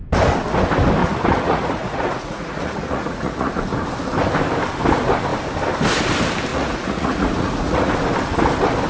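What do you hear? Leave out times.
Heavy rain pouring in a thunderstorm, with thunder rumbling.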